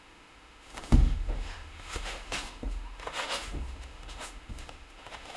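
A coloring book knocked down onto a wooden table about half a second in, then paper pages rubbing and rustling as they are turned and handled.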